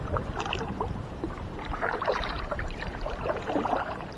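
Kayak paddle strokes in the water: irregular splashes and drips from the paddle blades.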